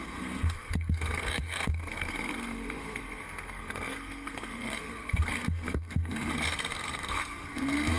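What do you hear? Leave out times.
Dirt bike engine revving up and down as it is ridden along a twisty trail, the pitch rising and falling with the throttle, with many sharp knocks scattered throughout.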